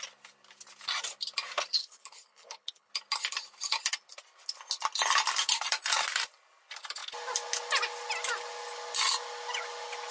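Kitchen dishware being handled: ceramic bowls and dishes set down on a countertop, with utensils clinking, in a quick run of clicks and knocks. After a short break about two thirds of the way through, a steady hum sits under a few more clicks.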